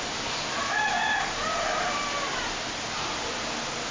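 A rooster crowing once, faint, starting about a second in and lasting about a second and a half, its pitch falling at the end, over a steady background hiss.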